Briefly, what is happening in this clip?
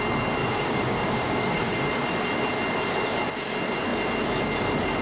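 Freight train's tank cars rolling past: a loud, continuous rumble of steel wheels on rail with a steady high-pitched wheel squeal and a few sharp clanks.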